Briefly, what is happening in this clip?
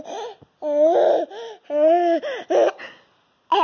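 A baby laughing in a string of short, high-pitched squeals with brief pauses between them, several ending in a falling pitch.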